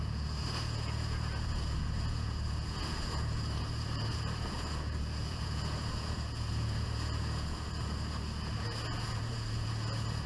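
Boat engine running steadily as the boat moves ahead, with the rush and splash of the bow wave along the hull.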